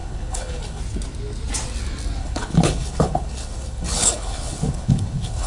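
Two sharp knocks about half a second apart, a plastic floor wiper's head tapping on a stone floor, followed by a brief scraping rustle.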